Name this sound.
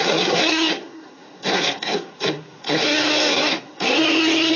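actuator motor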